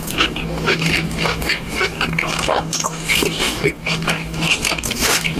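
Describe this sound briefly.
Close-miked chewing of a bitten breaded Korean hotdog with sausage and cheese inside.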